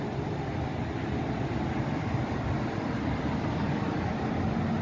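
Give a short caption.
PKP Intercity EP09 electric locomotive running past with a passenger train: a steady rumble and rush of wheels on rail.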